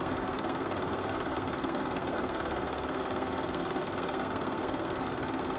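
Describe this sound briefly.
Super 8 film projector running steadily, a mechanical whir with several steady tones in it and no change throughout.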